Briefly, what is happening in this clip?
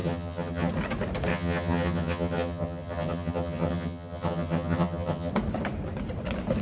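Wire whisk beating sabayon egg yolks in a stainless steel bowl: fast, rhythmic clicking and scraping of the wires against the steel. The mixture is at the stage of turning pale and thickening over boiling water.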